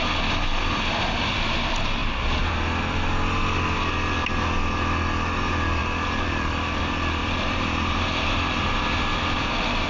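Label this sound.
ATV engine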